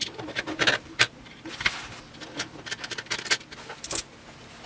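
3D-printed plastic parts of a koi fish automaton clicking and knocking together as they are fitted by hand: the top cover seated onto the geared base, then the crank handle pushed into place. Irregular small clicks throughout, the loudest a couple of sharp knocks about a second in.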